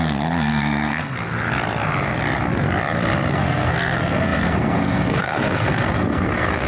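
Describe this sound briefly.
Several racing quad-bike (ATV) engines revving hard, their pitch repeatedly rising and falling as they accelerate and back off around a dirt track; loud and continuous.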